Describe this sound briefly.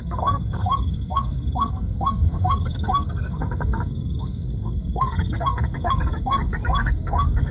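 White-breasted waterhen calling.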